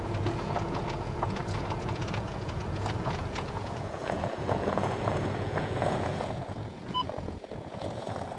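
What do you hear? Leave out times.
Van on the move: steady engine and road rumble with scattered clicks and rattles.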